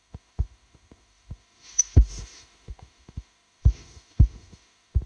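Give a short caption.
Taps on a touchscreen, picked up by the device's own microphone as dull thumps with a click on top.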